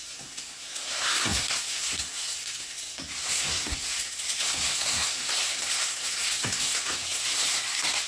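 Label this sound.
rustling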